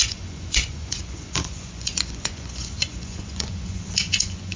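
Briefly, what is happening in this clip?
Plastic LEGO bricks clicking and snapping together as a small model is built by hand: irregular sharp clicks and light clatter, with a steady low hum underneath.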